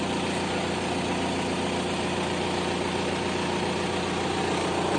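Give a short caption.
Tractor engine idling steadily.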